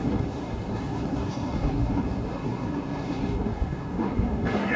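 Passenger train running along the track, heard from aboard: a steady rushing rumble of wheels and wind. Near the end the train's horn starts to sound, one steady tone.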